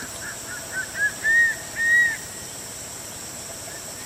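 Crested serpent eagle of the Ryukyu race calling: a run of short whistled notes that grow louder and longer, ending in two drawn-out, arched whistles about a second and a half and two seconds in, with a fainter call near the end. A steady high insect drone runs underneath.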